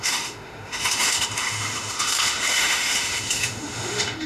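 Small firewood pieces clattering and knocking together as a radio-controlled model skid steer loader drives its bucket into a woodpile, with the sharpest knock about two and a half seconds in.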